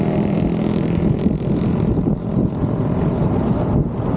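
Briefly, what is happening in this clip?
Motorcycle engine running on the road, its pitch rising several times as it accelerates and dropping back between gears, over a continuous rush of wind and road noise.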